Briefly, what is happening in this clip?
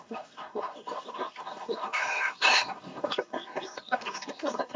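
Chickens calling.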